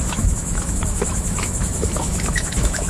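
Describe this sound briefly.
A steady, high insect trill drones without a break, over a low rumble.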